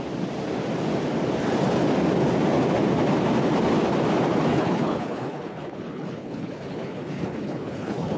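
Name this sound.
ocean waves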